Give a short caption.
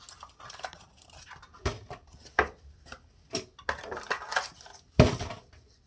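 Handling noise of an electric toothbrush's charger being unpacked: cardboard box and plastic parts rustling and scraping, with irregular clicks and taps, and a few sharper knocks as pieces are set down on the counter.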